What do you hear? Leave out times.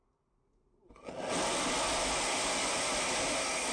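Small paraffin-fuelled hybrid rocket motor firing.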